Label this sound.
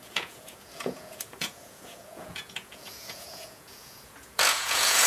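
electric drill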